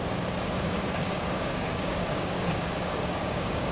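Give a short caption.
Steady roar of steam escaping from an Orenstein & Koppel fireless steam locomotive as it shunts slowly, with no beat of exhaust and no clear separate sounds.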